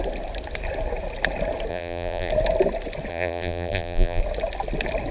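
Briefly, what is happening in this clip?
Underwater recording through an action camera's housing: muffled, steady water movement sprinkled with faint clicks.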